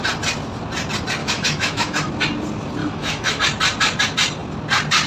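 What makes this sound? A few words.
scraping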